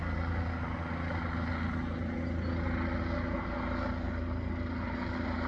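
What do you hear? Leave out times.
Medical helicopter flying low overhead: a steady rotor beat and engine sound.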